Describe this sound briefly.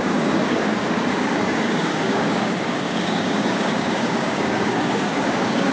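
Steady din of city street traffic, an even wash of noise with no single vehicle standing out.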